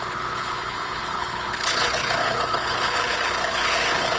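Bench grinder motor running steadily; about two seconds in, a steel chisel is pressed against the spinning grinding wheel and a steady grinding hiss sets in as the chisel's bevel is reground from scratch.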